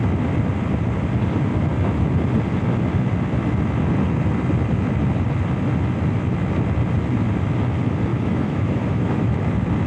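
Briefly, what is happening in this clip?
Honda CG 125's single-cylinder four-stroke engine running steadily at cruising speed, mixed with wind buffeting a helmet-mounted microphone.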